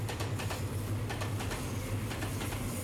Traveling by train
Zoom H4n XY+Rode NT4
29 November, ~14:00